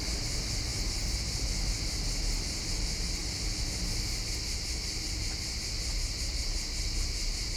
bologna, via vallescura, ingresso ingegneria
summer, car, step, cicadas, voice
18 July 2011, 09:00